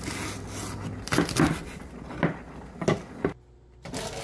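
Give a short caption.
Kitchen handling sounds: kitchen paper and kitchen scissors snipping thin-sliced raw beef, with many small clicks and a few louder knocks.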